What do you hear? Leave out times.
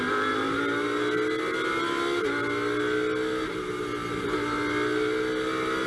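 Lamborghini Huracán GT3's V10 engine at full throttle, heard from inside the cockpit.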